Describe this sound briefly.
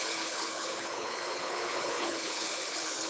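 Bandsaw running with a steady hum while its worn blade cuts into the plastic case of a 6-volt lantern battery.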